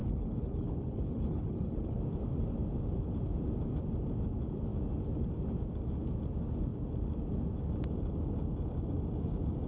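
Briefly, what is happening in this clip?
Airbus A319 cabin noise during the climb after takeoff: the steady low rumble of the jet engines and the airflow past the fuselage, heard from a window seat.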